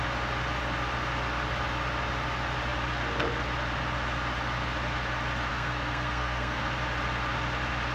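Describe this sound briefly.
Heavy diesel engines of a Putzmeister trailer concrete pump and the concrete mixer truck feeding it, running steadily.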